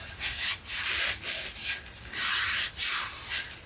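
Hands rubbing oil into a wooden karlakattai (Indian club): palms sliding over the oiled wood in several faint, soft swishing strokes.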